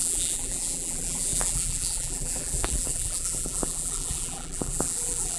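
Reef aquarium pumps and circulating water: a steady low rumble with a hiss above it and scattered faint clicks.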